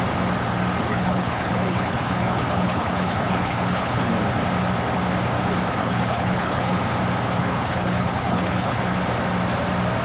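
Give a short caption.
Heavy diesel engines idling steadily: a constant low drone with an even throb and a thin steady whine above it.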